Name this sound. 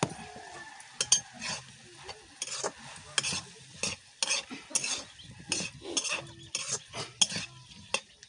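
stirring pan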